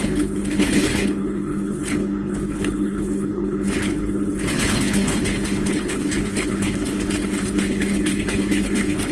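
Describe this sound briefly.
Juki DDL-8100e single-needle lockstitch industrial sewing machine sewing denim slowly, its clutch motor humming steadily underneath.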